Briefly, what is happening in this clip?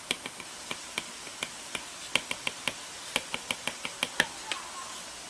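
Stock hard plastic Apple Pencil tip tapping on an iPad's glass screen during handwriting.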